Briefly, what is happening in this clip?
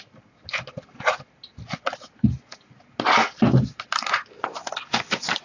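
Trading card pack wrapper being torn open and crinkled by hand.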